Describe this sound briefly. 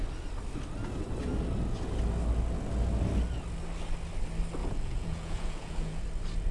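Wind buffeting the microphone over the low rumble of a boat's outboard motors and waves splashing at the stern in choppy seas.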